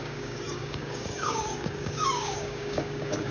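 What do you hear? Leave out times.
English Cocker Spaniel puppy whining.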